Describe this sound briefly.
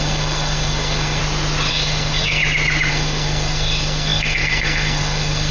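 Birds calling.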